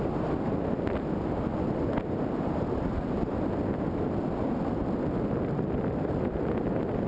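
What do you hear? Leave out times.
Loud, steady rush of airflow over the microphone of a camera mounted on a model aeroplane in flight.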